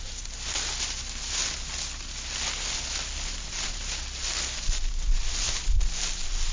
Something moving through the bushes
Something ( my dog ) following you through the bush not so subtly
bushes, nature, scrub, stalker